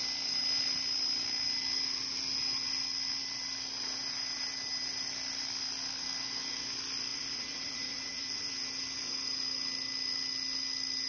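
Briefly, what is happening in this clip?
Align T-Rex 600 radio-controlled helicopter running on the ground with its main rotor spinning at a steady speed: a steady hum with a high whine over it, not rising or falling.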